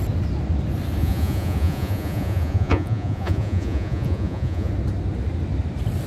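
Steady low rumble of city traffic noise, with two sharp clicks a little after the middle, about half a second apart.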